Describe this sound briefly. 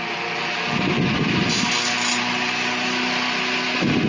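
Zero 9-inch electric desk fan running at its single speed while oscillating: a steady motor hum and whir of air through the blades.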